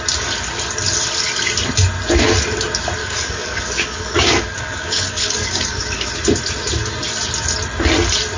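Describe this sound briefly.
Tap water running into a bathroom sink, with scattered splashes and knocks as the face is rinsed after a straight-razor shave.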